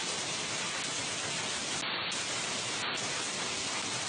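Hailstorm: hailstones falling on paved ground and parked cars, a loud, dense, steady hiss.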